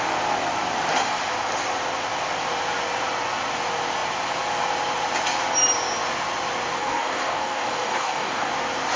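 Railway track tamping machine running with a steady mechanical whir and a faint hum over it, and a short sharp metal clink about five and a half seconds in.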